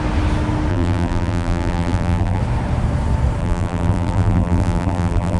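Wind buffeting the microphone, a fluctuating low rumble, over a distant hum of city traffic. A faint steady hum in the background cuts out about one and a half seconds in.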